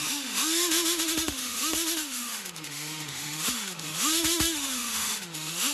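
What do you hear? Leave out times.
Gas-powered RC race boat's two-stroke engine with tuned pipe.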